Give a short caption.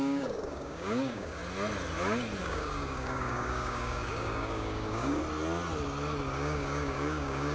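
Turbocharged mountain snowmobile engine revving hard through deep powder.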